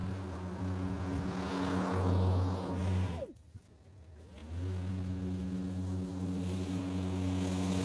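Hart 40V battery-powered 20-inch lawn mower running, its electric motor and blade giving a steady hum. About three and a half seconds in, the motor winds down with a falling pitch, goes quiet for about a second, then spins back up and runs on.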